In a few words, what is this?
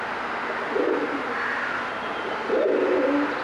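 dove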